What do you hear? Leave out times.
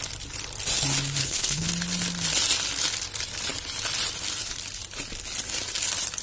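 Clear plastic wrapping crinkling and rustling steadily as hands handle it and pull it off a new motorcycle air filter.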